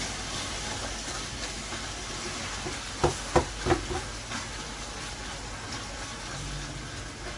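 Steady hissing and sizzling of sugar syrup cooking on the stove, caramelised sugar with water just added. A few short knocks about three to three and a half seconds in.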